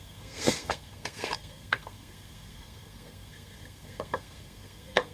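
Handling noises from a screw-top plastic jar of boilies being opened: a cluster of short clicks and rustles as the lid comes off and is set down on the wooden table, then a few more sharp clicks as a boilie is picked out, the last one the loudest.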